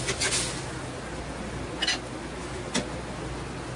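Metal spatula stirring diced potatoes through menudo sauce in a frying pan, with brief scraping in the first second. Then a faint steady hiss of the pan simmering, broken by two sharp clicks about a second apart.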